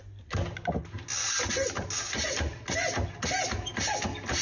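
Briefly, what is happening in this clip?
White plastic push-fit pipe rubbing and squeaking against its push-fit fittings as it is handled and pushed home.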